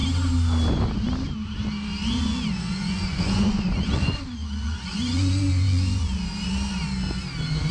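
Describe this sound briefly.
Tornado T7 4215 brushless motors and propellers of a large X Class racing drone, heard close from the onboard camera, whining and swinging up and down in pitch with the throttle.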